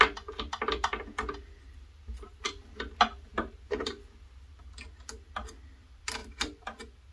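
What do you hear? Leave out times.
Small wrench working the metal hose fittings on a scale-model hydraulic excavator's boom lines: an irregular run of light clicks and ticks, some in quick clusters, as the fittings are turned and the wrench is repositioned.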